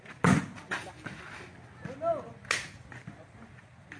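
A volleyball being struck by hands during a rally: a sharp slap about half a second in, and another near three seconds.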